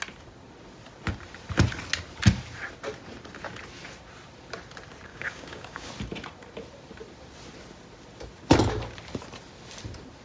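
Mechanical keyboard keys pressed now and then, a few separate key clacks rather than steady typing. There is a small cluster about one to two seconds in, and the loudest press comes about eight and a half seconds in.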